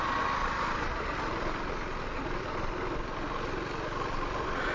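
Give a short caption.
KTM 390 Duke's single-cylinder engine running as the bike pulls away at low speed and shifts up from first to third gear. Steady wind and road noise from the tyres on a rough dirt road run through it.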